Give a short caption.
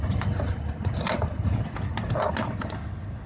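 Top-loading washing machine running under power: a steady low hum with a few sharp knocks scattered through it.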